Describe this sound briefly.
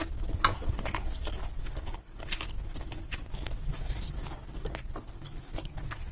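Close-miked wet chewing of a mouthful of sardine and instant noodles, with irregular lip smacks and small mouth clicks.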